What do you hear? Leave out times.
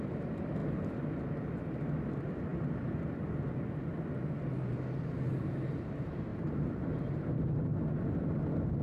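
Car cabin road noise while driving on a wet road.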